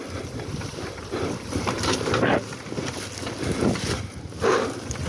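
Honda Tornado's single-cylinder engine running low and steady on a steep downhill, under the rider's heavy breathing, with several loud breaths, the loudest about two seconds in.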